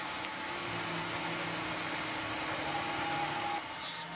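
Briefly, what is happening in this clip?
CNC Baron milling machine running a cut.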